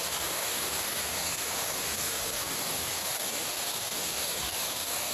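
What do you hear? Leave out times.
Water pouring down a small rock waterfall into a pool: a steady, even rushing splash.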